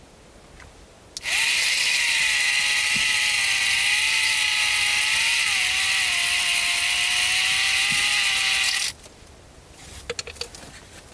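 A small electric smelt-fishing reel's motor whines steadily for about seven seconds as it winds in the line, its pitch dipping slightly partway through, then cuts off suddenly. Light clicks and rustles of the rig and fish being handled follow near the end.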